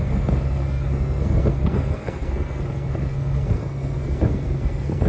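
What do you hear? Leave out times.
Semi truck running, heard from inside the cab.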